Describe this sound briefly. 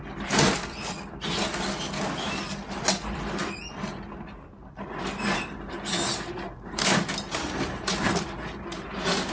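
A savannah monitor shaking and thrashing a rat about on gravel substrate in a glass tank. The result is irregular rattling, scraping and knocking of gravel in flurries, with brief lulls.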